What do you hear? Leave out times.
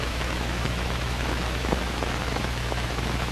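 Noise of a 16mm film's optical soundtrack with no programme sound yet: a steady hiss over a low hum, with scattered clicks and crackles.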